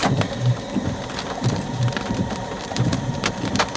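Hail falling with rain, hailstones striking the chase vehicle in sharp, irregular clicks and knocks.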